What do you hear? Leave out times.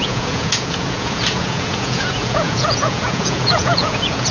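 A few sharp clicks from handling the copper tube.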